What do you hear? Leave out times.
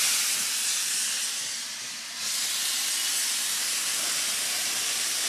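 Steam hissing loudly from the open cylinder drain cocks of GWR King class 4-6-0 No. 6023 King Edward II as it starts away.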